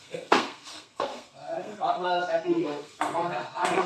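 A few sharp, irregularly spaced clicks of a table tennis ball striking bats and the table, two of them loud, about half a second in and at the very end. Men's voices talk in between.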